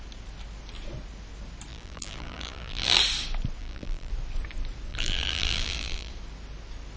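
A few faint computer-mouse clicks and two short breaths near the microphone, about two and a half and four and a half seconds in, over quiet room hiss.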